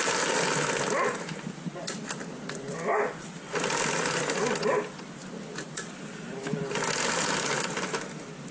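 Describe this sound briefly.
Drive chain and rear wheel of a Honda sport motorcycle turned by hand on the stand: bursts of chain running over the sprockets, a run of rapid ticking, and many short sharp clicks and knocks. The chain is worn unevenly, with play in some links and not in others.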